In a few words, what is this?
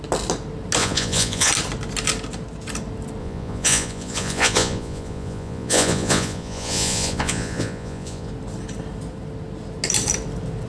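screwdriver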